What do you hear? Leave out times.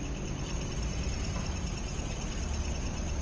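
Crickets chirring in a steady, high-pitched night chorus.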